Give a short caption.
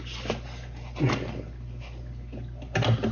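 Camera handling noise.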